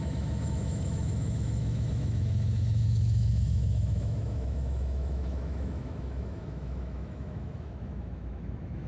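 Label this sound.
freight train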